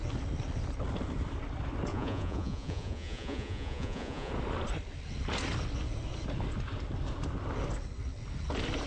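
Wind buffeting the microphone of a mountain bike riding fast downhill, with the tyres rolling over a dirt trail and across a wooden boardwalk.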